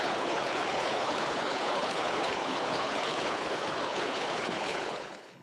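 Snowmelt river rushing steadily over rocks, fading out about five seconds in.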